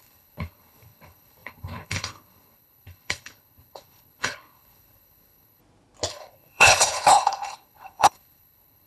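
Glass bowls and ice cubes clinking: a dense run of sharp clinks and rattles as a glass bowl is set down into a larger glass bowl of ice, ending in a single sharp clink. Before it come scattered light knocks and taps of kitchenware being handled.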